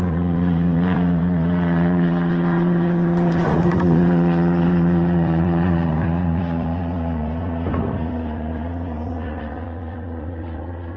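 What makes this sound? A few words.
engine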